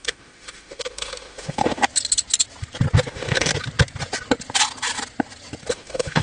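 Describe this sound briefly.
Hands handling a wooden box and cardboard pieces on a cutting mat: scattered light knocks, taps and scrapes of wood on the mat, with soft rustling.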